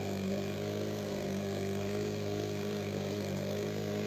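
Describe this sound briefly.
Toyan Otto two-cylinder four-stroke nitro model engine running on a test stand while its carburettor mixture is tuned.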